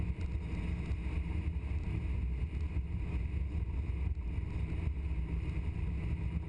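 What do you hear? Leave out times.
Dodge Viper's V10 engine running at low speed as the car rolls along, a steady low rumble.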